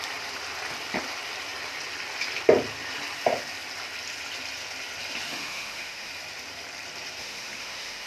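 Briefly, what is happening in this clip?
Onion-tomato masala in a wok sizzling steadily as pieces of poa fish are added and moved with a spatula.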